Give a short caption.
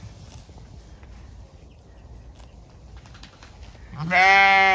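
Zwartbles sheep bleating: four separate bleats.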